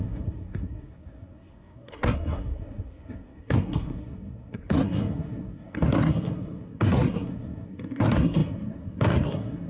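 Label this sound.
fireworks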